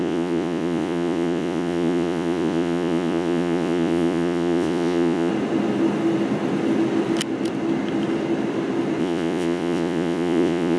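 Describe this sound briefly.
Inside the cabin of a Boeing 747-8i as it taxis: the steady hum of its GEnx-2B engines at idle, with a strong even drone and a few faint knocks.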